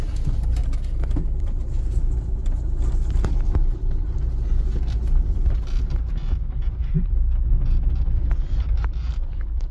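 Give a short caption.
Cabin sound of a Lada Samara 1500's four-cylinder engine running at low revs while the car crawls over a rough dirt track: a steady low drone under frequent clicks and knocks from the body and suspension.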